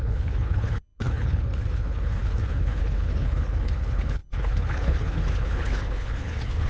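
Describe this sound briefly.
Off-road 4x4 driving along a rutted muddy grass track: a steady low rumble of engine and tyres, with wind buffeting the microphone.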